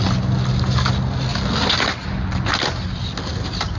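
Skateboard wheels rolling on concrete with a steady low rumble that fades about two seconds in, with sharp clacks of the board about two seconds in, again a moment later and near the end.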